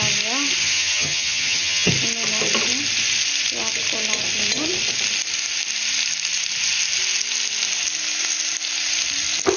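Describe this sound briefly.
Chopped onion and garlic sizzling in hot oil in a pan, stirred with a spatula that scrapes and clicks against the pan.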